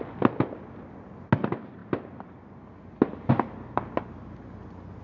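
Firework rockets bursting in the sky: about a dozen sharp bangs in the first four seconds, several coming in quick pairs, over a steady low rumble. The bangs then stop and only the rumble remains.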